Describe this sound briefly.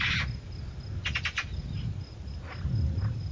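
Crickets chirping in a fast, even pulse.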